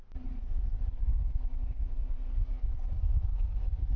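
Wind buffeting the camera microphone: a loud, gusting low rumble that starts abruptly a moment in, with a faint steady hum underneath for most of it.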